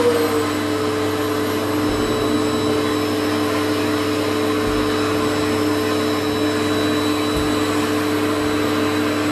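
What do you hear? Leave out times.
Red canister vacuum cleaner switched on, cut off at once with its motor winding down in falling pitch.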